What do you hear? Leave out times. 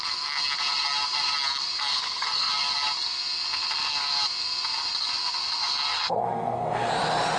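Powermatic 3520B wood lathe running while the spinning resin-and-wood piece is smoothed, a steady hiss of abrasive or tool on the work.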